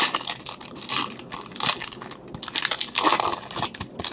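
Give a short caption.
A foil trading-card pack wrapper is torn open and crinkled by hand.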